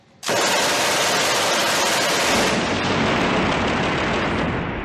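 MG42 machine gun firing a long burst of 8mm Mauser rounds, starting abruptly about half a second in. The rate of fire is so fast that the shots run together into one continuous tearing rip, which eases off toward the end.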